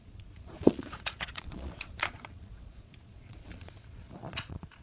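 Plastic clicks and knocks of hands working a homemade Lego gun, with a louder knock about a second in and a run of quick clicks just after.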